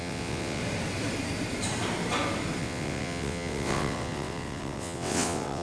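Steady low railway rumble, with four short hissing sounds spread through it.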